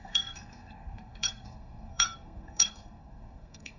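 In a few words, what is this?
clinks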